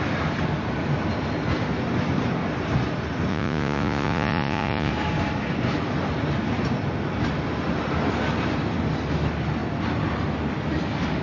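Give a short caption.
Narrow-gauge container freight train rolling past.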